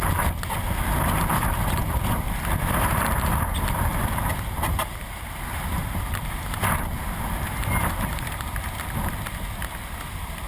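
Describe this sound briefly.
Gusty 20–40 knot wind buffeting the microphone of a camera mounted on a flying kite.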